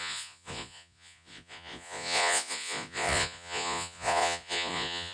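Scissors cutting through thick textured, card-backed paper: a run of snips with the paper rustling as it is turned, and a sharp snip near the end.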